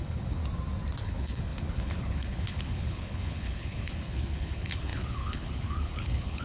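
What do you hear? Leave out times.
Wood fire crackling, with scattered sharp pops over a steady low rumble.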